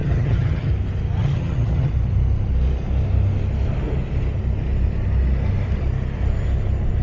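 Steady low rumble of a tugboat's diesel engine pushing a ferry barge.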